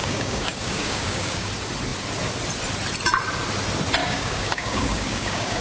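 Small clinks and knocks of altar vessels (chalice and glass cruets) being handled on the altar, four light strikes, the loudest about halfway with a short ring, over a steady hiss.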